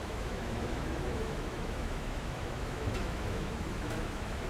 Cra., Medellín, Antioquia, Colombia - Ambiente Biblioteca UdeM
Descripción: Biblioteca de la Universidad de Medellín.
Sonido tónico: fuente, murmullos, sillas siendo arrastradas
Señal sonora: teclas de computador, pasos, hojas de cuaderno, llaves, persona tosiendo, abriendo y cerrando una cartuchera, poniendo lapiceros sobre la mesa.
Técnica: grabación con Zoom H6 y micrófono XY
Grupo: Luis Miguel Cartagena, María Alejandra Flórez, Alejandra Giraldo, Santiago Madera y Mariantonia Mejía
Región Andina, Colombia